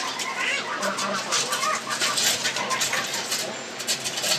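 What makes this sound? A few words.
window frame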